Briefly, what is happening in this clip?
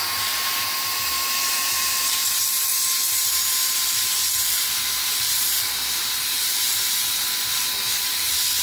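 Mini vacuum cleaner and blower with a brushless motor running continuously: a steady high whine over a loud rush of air. The air noise shifts as the long nozzle is moved around the keyboard.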